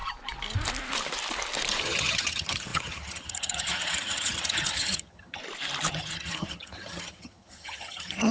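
Water splashing and sloshing for about five seconds, with a scatter of small clicks, then quieter rustling. Near the end comes a short, loud vocal cry that falls in pitch.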